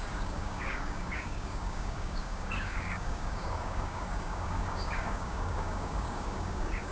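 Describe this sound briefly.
Birds calling outdoors.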